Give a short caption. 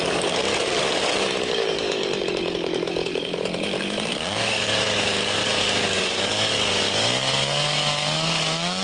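Two-stroke gasoline chainsaw cutting into a log, running near full throttle with its pitch sagging and wavering as the chain bites.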